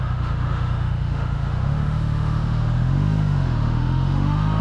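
Yamaha MT-09's three-cylinder engine idling steadily, given a brief rev about three seconds in, then pulling away with a steadily rising pitch as the bike accelerates.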